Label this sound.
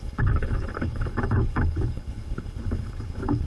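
bird feeder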